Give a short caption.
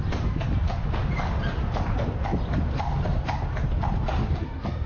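Carriage horse's hooves clip-clopping on the street in a steady run of sharp strikes, over a continuous low rumble.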